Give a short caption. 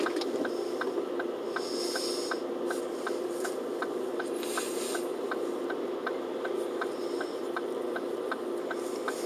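Car cabin sound.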